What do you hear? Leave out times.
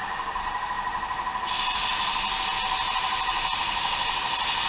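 Walcom Carbonio 360 Light HVLP spray gun with a 1.2 tip spraying clear coat at 33 psi, fan and fluid wide open: a steady air hiss.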